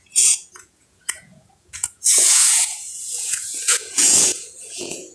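Cardboard jigsaw puzzle pieces being handled on a paper sheet: a few light clicks and taps, then two longer rustling scrapes of paper and cardboard, about two and four seconds in.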